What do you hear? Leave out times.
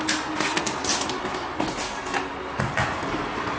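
Plastic accessory bag crinkling and parts being handled: irregular rustles and clicks.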